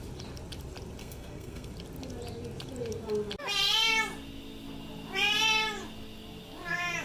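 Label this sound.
kitten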